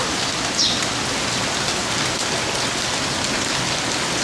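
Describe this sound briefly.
Steady rain falling on ginkgo leaves, an even hiss.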